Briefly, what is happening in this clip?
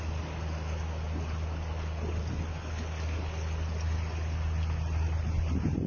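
A steady low engine-like hum runs under wind and water noise on a small sailboat under way.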